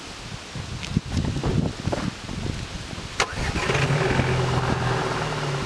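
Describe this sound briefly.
Gusty rumble of wind on the microphone.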